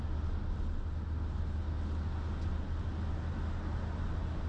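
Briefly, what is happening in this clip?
Steady in-cabin road noise of a Peugeot van cruising at motorway speed on a wet road: a low, even engine and road drone with tyre hiss from the wet surface.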